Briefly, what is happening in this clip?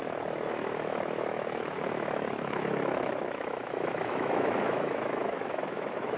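Vintage biplane's propeller engine running with a steady drone as the plane taxis along a street.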